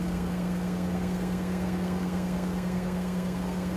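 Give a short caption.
Beko front-loading washing machine speeding up its drum for a spin.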